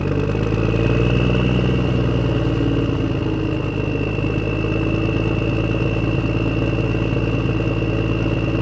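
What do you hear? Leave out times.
A tractor engine running and revving, its pitch rising and falling in slow swells over a steady high whine.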